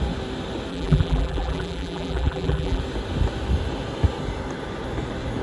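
ES250 robot vacuum cleaner running while held upside down: its suction motor and free-spinning side brushes make a steady hiss of air over a faint steady hum. A few low knocks come through, the loudest about half a second in.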